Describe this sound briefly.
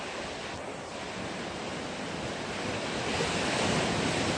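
Ocean surf washing over a rocky shore, a steady rush of noise that swells and ebbs several times as waves come in, with some wind on the microphone.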